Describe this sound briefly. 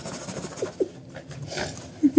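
A cat's claws snagging, crinkling and dragging a crumpled sheet of junk-mail paper across carpet, in irregular bursts.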